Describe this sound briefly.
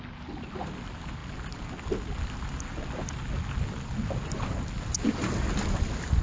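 Wind rumbling on the microphone aboard a small motorboat out on open water in rain, with scattered light ticks over the steady noise.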